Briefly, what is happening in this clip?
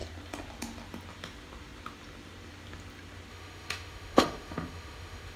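Beer poured from a glass bottle into a glass beer mug, with faint small glugs and ticks.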